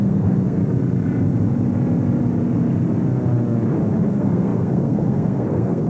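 Propeller aircraft engines droning over a continuous rumble, their pitch gliding slowly up and down as the planes pass.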